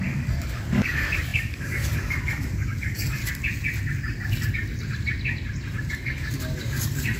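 Small birds chirping, quick short chirps repeated throughout over a low steady rumble. Two brief low sounds come about half a second and half a second in.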